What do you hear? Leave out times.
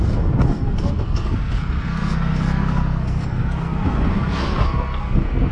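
Truck engine idling steadily with a low hum, with wind buffeting the microphone.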